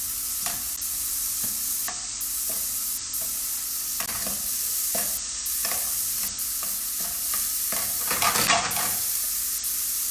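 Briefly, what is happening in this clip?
Chopped onions and garlic sautéing in butter and olive oil in a steel frying pan: a steady sizzle.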